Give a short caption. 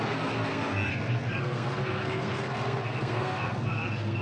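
Several dirt-track race car engines running laps around the oval, their pitch rising and falling as the cars go around and pass, over a steady bed of engine noise.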